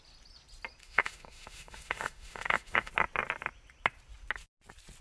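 Irregular sharp clicks and taps, bunching into a quick run around the middle, with a brief total dropout near the end.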